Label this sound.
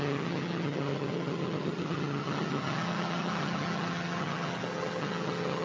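motorcycle engine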